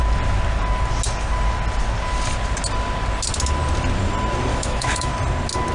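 Steel handcuffs being closed and ratcheted on a man's wrists behind his back: a scatter of short, sharp metallic clicks, several close together about three and a half to four and a half seconds in. Under them is the low rumble of handling noise on a body-worn camera, with a faint steady thin tone.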